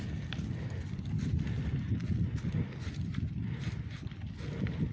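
A loaded touring bicycle rolling over a gravel road: tyres rumbling and crunching, with the bike and its bags rattling in irregular small knocks. The sound cuts off suddenly just before the end.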